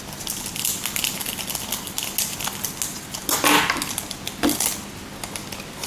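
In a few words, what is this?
card wrapper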